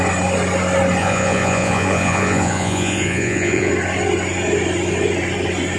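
Mitsubishi truck's diesel engine running steadily at idle, a constant low hum.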